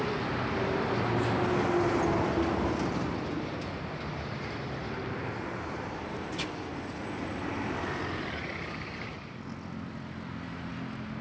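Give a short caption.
Heavy lorries and other traffic passing on a highway.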